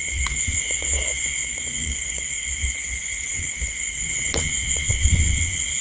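Steady high-pitched chorus of night insects. Under it runs low rumbling handling noise, with one sharp click about four and a half seconds in and a brief louder rumble just after.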